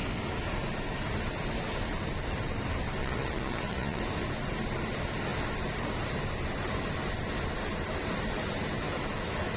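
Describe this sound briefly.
Steady road noise from a vehicle driving at highway speed: an even rush of tyres and wind with a faint steady hum mixed in.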